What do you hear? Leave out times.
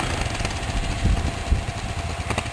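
ATV engines running under load in deep snow as a tracked Polaris tries to pull out a stuck Can-Am Outlander.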